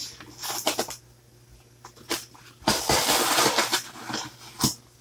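Cardboard shipping box being opened by hand: a few light clicks and rustles, then a tearing sound lasting a little over a second about three seconds in, and one sharp click near the end.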